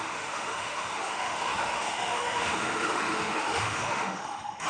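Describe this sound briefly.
Electric countertop blender (Khind) running, blending a wet spice paste of chili, shallots, garlic, turmeric, ginger and tempoyak.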